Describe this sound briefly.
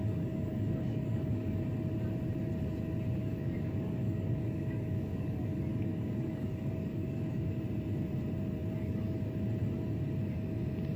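Boeing 767-400ER cabin noise heard from a window seat behind the wing during descent with flaps extended: a steady, loud rush of airflow and jet engine noise with a constant hum held at one pitch.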